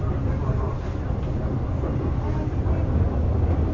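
Running noise of a Hyundai Rotem EMU (R-Train) motor car, heard on board: a steady low rumble of wheels and running gear at a constant level.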